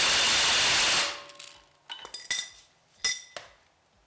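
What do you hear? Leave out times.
Milwaukee FUEL cordless impact wrench hammering the pinion yoke nut tight on a GM 9.5-inch 14-bolt axle, in three runs.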